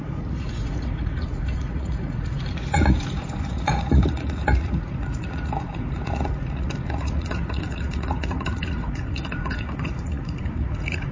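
Meat grease being poured off a baked meatloaf from a glass casserole dish into a glass measuring cup: faint trickling and dripping, with a few sharp glass clinks and knocks a little over two and a half to four and a half seconds in.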